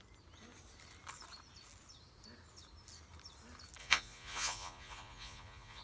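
Black leather trifold wallet being handled and unfolded: soft rustling and creaking of the leather, with one sharp click about four seconds in as the snap-button strap is worked. Faint, over a low steady hum.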